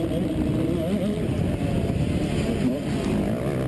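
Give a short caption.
Motocross bike engine heard from the rider's helmet camera, running hard through a race lap, the revs rising and falling quickly with throttle and gear changes several times.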